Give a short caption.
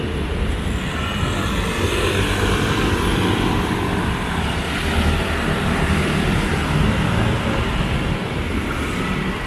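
City street traffic: scooters and cars running past, a steady mix of engine hum and tyre noise.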